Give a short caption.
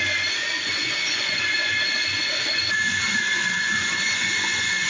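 Electric food chopper running steadily as it minces keema with onion, garlic, green chilli and ginger: a constant high whine over a low motor hum.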